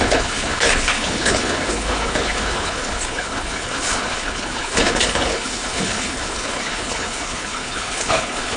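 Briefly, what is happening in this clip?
Potato wedges frying in a saucepan of hot oil, a steady bubbling hiss, with a metal spoon and tongs clinking against the pan now and then as wedges are lifted out.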